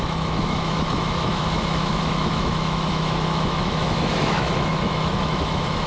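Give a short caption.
Small motorcycle engine running at a steady pitch while the bike is ridden, with an even rush of road and wind noise.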